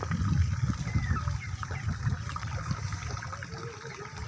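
Outdoor background of birds chirping in short, scattered calls over a steady low rumble.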